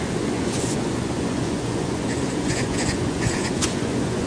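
Pencil drawing on paper: faint short scratching strokes, one about half a second in and a quick run of them from about halfway to near the end.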